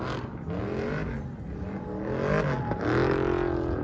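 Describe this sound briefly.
Truck engines revving and driving by, their pitch rising and falling again and again.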